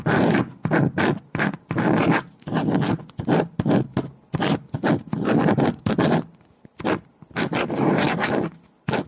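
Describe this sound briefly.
Pen writing on paper.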